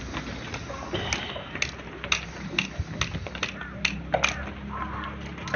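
Sheep hooves clicking and scuffing on concrete and stones as a flock jostles about, a rapid scatter of sharp little knocks.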